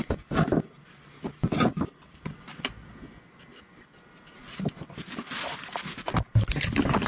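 Small wooden box parts being handled on a workbench: scattered light knocks and taps of wood on wood and bench. They turn into a quicker, busier run of clicks and knocks in the last second or so, as one-handed bar clamps are fitted.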